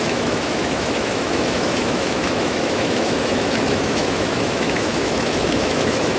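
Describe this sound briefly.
Heavy rain falling steadily on leafy plants, trees and ground, an even hiss that holds at one level throughout.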